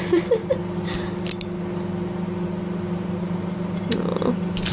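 A cat gives a few short mews in the first second, then a couple of sharp clicks, over the steady hum of a microwave oven running.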